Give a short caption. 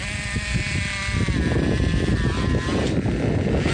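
Traxxas Revo nitro RC truck's small glow-fuel engine running and revving, its high pitch rising and falling with the throttle.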